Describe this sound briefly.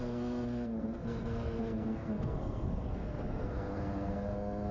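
KTM dirt bike engine ridden hard.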